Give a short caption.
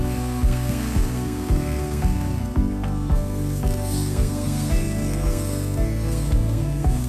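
Thick tomahawk beef steaks sizzling steadily as they sear on a grill over very hot coals.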